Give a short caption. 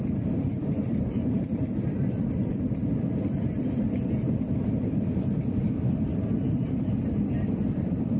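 Cabin noise of an Airbus A320 on approach, heard from a seat beside the engine: a steady low rumble of the jet engines and airflow with a faint high hiss.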